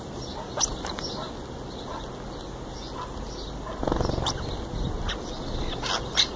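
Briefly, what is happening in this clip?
Starlings' wings flapping close by as they land and take off, in three flurries.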